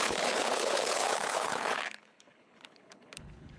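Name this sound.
crushed food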